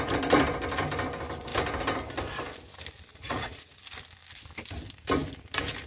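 Spatula scraping and stirring a thick mashed-chickpea taco filling around a skillet in irregular strokes, with a faint sizzle underneath.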